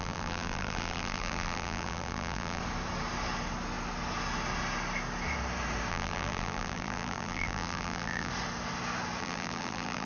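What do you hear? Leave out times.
Airbrush spraying primer with a steady air hiss over a constant motor hum from the spray booth fan or compressor.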